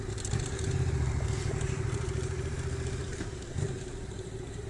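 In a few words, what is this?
motorcycle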